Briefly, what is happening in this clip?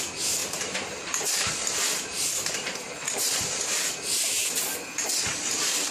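Heidelberg platen press (Tiegel) with a hot-foil attachment running.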